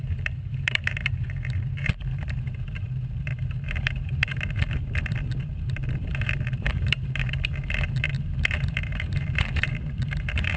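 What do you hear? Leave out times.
Steady low rumble and rattle of wheels rolling along a path.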